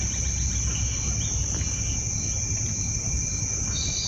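A steady, high-pitched chorus of trilling insects over a low background rumble, with a few faint bird chirps near the end.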